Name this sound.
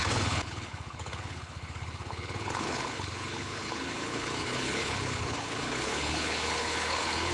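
scooter engine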